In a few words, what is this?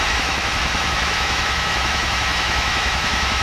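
helicopter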